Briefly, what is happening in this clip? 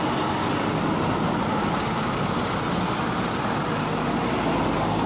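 Heavy diesel goods trucks running slowly past in a line of traffic, their engines rumbling steadily.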